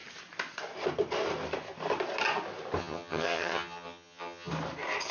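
Cardboard box and paper booklets handled and set down on a wooden table: several separate bouts of rustling, scraping and knocking.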